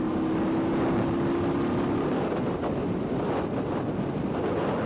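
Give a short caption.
Motorcycle engine pulling steadily past a car, its note rising slowly under heavy wind rush on the microphone.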